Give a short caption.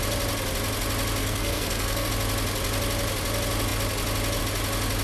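Freshly rebuilt flat-four boxer engine of a 1998 Subaru Legacy GT-B idling steadily.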